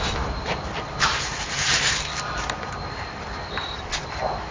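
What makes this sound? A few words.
paper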